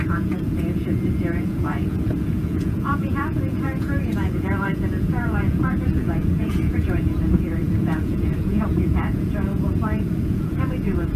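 Cabin noise of a Boeing 777-200 taxiing after landing: a steady low rumble, with a voice speaking over it throughout.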